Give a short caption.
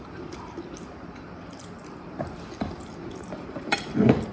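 Close-up eating sounds: faint chewing and wet mouth clicks as rice is eaten by hand.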